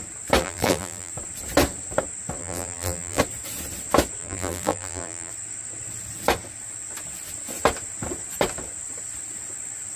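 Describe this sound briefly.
Kitchen knives slicing raw bamboo shoots and knocking onto cutting boards.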